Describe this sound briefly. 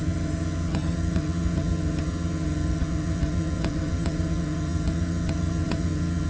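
Steady electrical mains hum, low and buzzy with a ladder of overtones, with faint scattered ticks; no sound from the field comes through.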